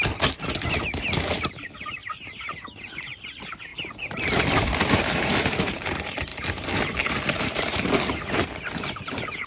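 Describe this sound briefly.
A flock of young white broiler-type chickens clucking and chattering continuously, louder in spells.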